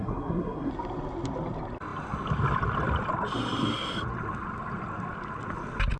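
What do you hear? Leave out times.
Underwater sound of scuba diving: muffled water rumble with gurgling from divers' regulator bubbles, changing at edits between shots.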